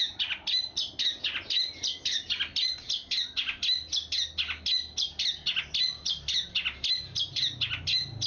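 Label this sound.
songbird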